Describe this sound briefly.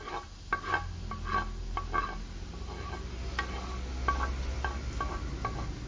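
Chopped chillies and shallots scraped off a mortar plate into an aluminium saucepan.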